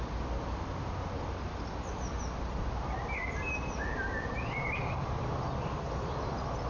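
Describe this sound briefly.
Small birds chirping and calling on and off over a steady low outdoor rumble.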